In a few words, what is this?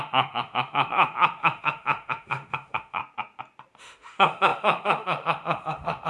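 laughter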